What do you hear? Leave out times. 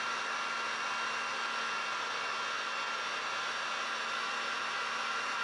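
Electric heat gun running steadily, its fan blowing with a steady motor whine as it shrinks heat-shrink tubing onto a power adapter's cable.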